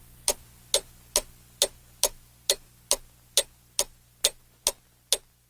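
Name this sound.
ticking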